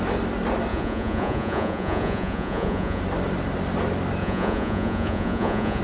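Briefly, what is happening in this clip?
Steady low hum of factory machinery, with scattered light metallic knocks and clinks.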